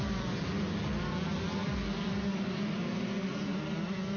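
Motocross bike engines running hard at high revs, one rising in pitch near the end.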